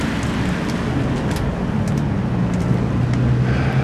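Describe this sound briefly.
Evening rush-hour traffic on a rain-soaked street: cars passing with tyres hissing on the wet road.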